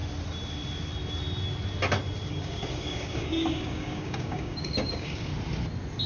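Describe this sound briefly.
Steady low rumble of street traffic.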